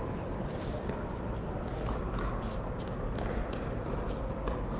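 Pickleball paddles striking a hard plastic ball in a rally at the net: several sharp pops, roughly a second apart. Beneath them runs the steady din of a large echoing hall, with distant voices and play from other courts.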